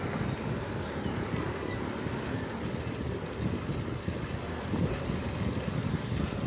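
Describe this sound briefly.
Steady wind and road noise from a moving bicycle.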